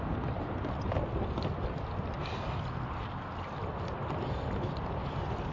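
Steady wind rumble on the microphone over water moving against a small plastic kayak hull, with a few faint light ticks.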